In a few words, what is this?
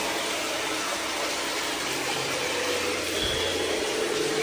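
rushing noise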